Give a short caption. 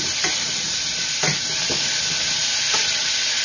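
Sliced carrots sizzling in a steaming stainless steel saucepan with a lump of butter, with a steady hiss.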